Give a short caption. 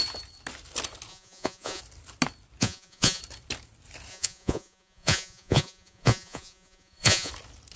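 Dead pine branches and twigs snapping and crackling as they are broken up for firewood: an irregular string of sharp cracks and crunches with short pauses between them.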